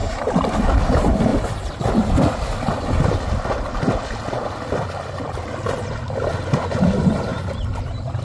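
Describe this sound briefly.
Water sloshing and trickling around a horse as it wades into a farm pond and swims with a rider on its back.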